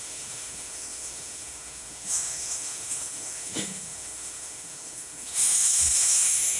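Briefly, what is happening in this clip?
Chana dal pakoras deep-frying in hot oil in a kadhai.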